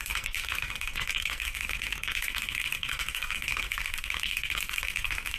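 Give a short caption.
Rapid, continuous typing on a mechanical keyboard fitted with Tecsee Jadeite/Diamond linear switches lubed with Krytox 205g0, in a gasket-mount 75% board with a brass plate, the keys bottomed out hard.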